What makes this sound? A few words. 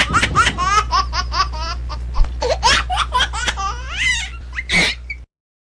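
laughter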